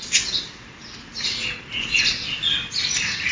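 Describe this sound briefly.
Small birds chirping.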